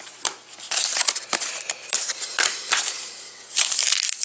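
Trading cards being handled and set down, with scattered clicks and rustles, then a foil card pack being torn open: dense crinkling of the foil wrapper from a little under four seconds in.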